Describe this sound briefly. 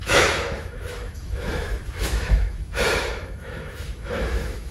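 A man breathing hard from exertion during alternating dumbbell snatches.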